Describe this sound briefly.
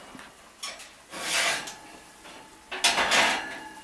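Kitchen oven door opened and a ceramic baking dish slid off the oven rack and set down on a gas range's cast-iron grates: a series of scrapes, clatters and clinks.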